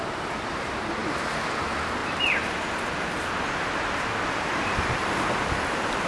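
Steady outdoor background hiss, slowly growing a little louder, with one short falling bird chirp about two seconds in.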